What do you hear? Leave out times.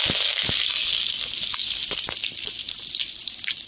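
Green chillies and curry leaves sizzling loudly in hot oil in a metal kadai: a tempering for curd rice.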